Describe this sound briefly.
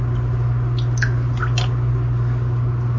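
Small kitchen handling noises while milk tea is being made: a few light clicks, drips and soft squishes from cups, a milk carton and a plastic container, over a steady low hum.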